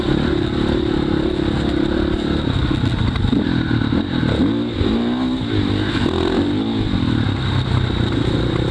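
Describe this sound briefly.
Dirt bike engine running under the rider on a rough dirt track, its revs wavering up and down with the throttle.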